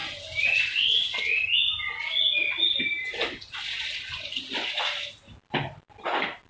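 Water pouring into a plastic container, likely a watering can being filled from a bucket, with many short bird chirps over it. The pouring stops about four and a half seconds in, and a few short splashes or knocks follow.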